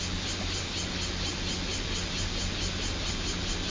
新福里, Guanshan Township - Streams and cicadas
The sound of water, Cicadas sound, The weather is very hot
Taitung County, Taiwan, 7 September 2014, 11:03